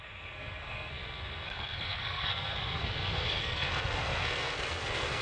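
Airplane engine noise of a fixed-wing aircraft passing: a dense rushing noise with a faint high whine that falls slightly in pitch, swelling to its loudest about four seconds in and then beginning to fade near the end.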